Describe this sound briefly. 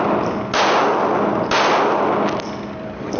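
Glock 17 9mm pistol fired at a slow, steady pace.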